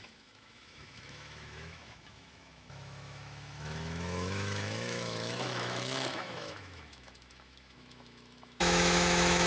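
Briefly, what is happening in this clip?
Small car engine of an old Ford Fiesta driven hard on a muddy dirt track, its pitch rising and falling again and again as it revs and changes speed, in several clips that cut in and out abruptly.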